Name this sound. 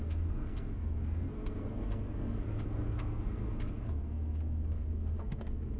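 SUV engine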